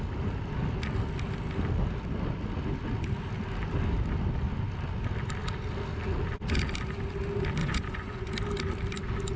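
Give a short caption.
Wind buffeting the microphone of a camera on a moving bicycle, with the rumble of the tyres rolling along the trail and occasional light ticks.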